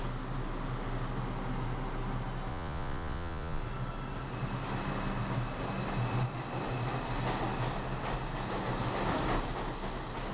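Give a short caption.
R142 New York City subway train moving past along the platform: a steady rumble and motor hum, with the wheels clacking over rail joints.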